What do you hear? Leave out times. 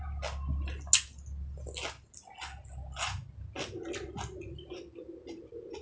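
Close-up mouth sounds of eating by hand.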